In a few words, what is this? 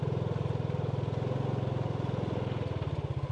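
motorcycle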